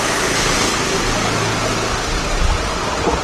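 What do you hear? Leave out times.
Road traffic noise from a police SUV driving past on a tarmac road, a steady rush of engine and tyre noise.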